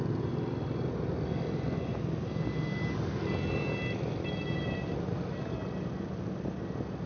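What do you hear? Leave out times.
Steady engine and road-traffic noise heard from a motor scooter riding through city streets.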